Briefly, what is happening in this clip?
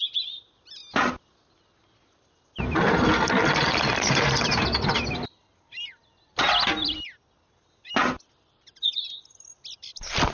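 Short, abruptly cut bursts of noise from handling a miniature toy cement mixer and wet mortar.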